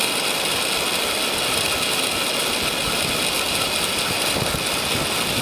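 Steady rushing noise of wind and surf on an open beach, with uneven low rumbling from wind on the microphone.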